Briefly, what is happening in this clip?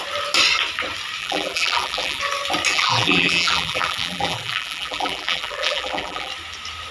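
A metal spatula stirs and scrapes round a black kadai in repeated clanks and scrapes, while onions and green chillies sizzle in hot oil over a gas flame.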